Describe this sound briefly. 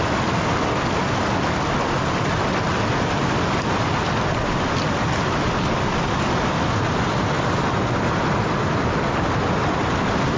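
Shallow mountain stream rushing and splashing over rocks: a steady, even rush of water.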